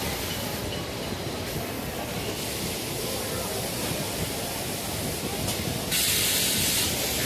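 Steady machine din from a shirt armhole press and the factory floor, with a loud hiss from the press about five and a half seconds in that lasts about a second.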